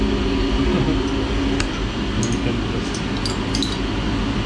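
Steady low machine hum inside a CNC mill's enclosure, with a few light metallic clicks and clinks from about one and a half seconds in as machined aluminium parts are lifted off the fixture.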